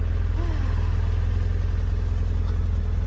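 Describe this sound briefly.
BMW F800GS parallel-twin motorcycle engine running steadily at low speed.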